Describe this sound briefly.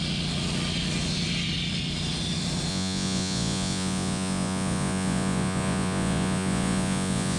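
Wood-Mizer portable bandsaw mill running under load, its engine droning steadily while the band blade saws lengthwise through a pine cant. This is a shallow first cut off the top of the cant, made to save one board from the slab.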